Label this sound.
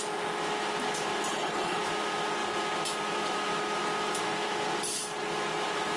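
TIG welder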